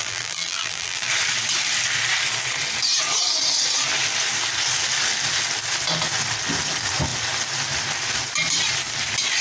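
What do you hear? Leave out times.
Sliced chicken and onion sizzling in hot oil in a wok while a metal spatula stirs them, scraping and clicking against the wok now and then.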